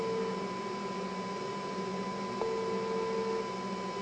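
Ringback tone of a smartphone call to the 112 emergency number, heard through the phone's speaker: a low beep about a second long sounds twice, about three seconds apart, over a steady hum and a thin high tone. The call is ringing and has not yet been answered by an operator.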